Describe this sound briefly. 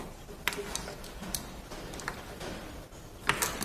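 Irregular small clicks and rustling as ignition test leads and clip connectors are handled and moved about.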